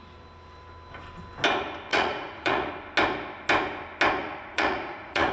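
Hand hammer striking a seized pin on the bridge's scissor cylinder mount: eight steady, evenly spaced blows, about two a second, beginning about one and a half seconds in, each with a short ring. The pin is not moving under the blows.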